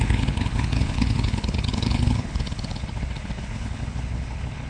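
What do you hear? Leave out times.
Harley-Davidson V-twin motorcycle pulling away at low speed.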